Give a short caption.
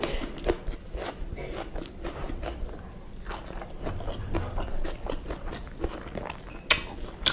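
Close-miked eating by hand: biting and chewing rice, meat curry and raw onion, with wet chewing, crunches and lip smacks in irregular clicks throughout.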